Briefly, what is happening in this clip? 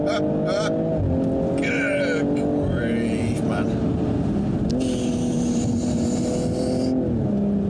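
BMW M240i's B58 turbocharged straight-six heard from inside the cabin while driven hard.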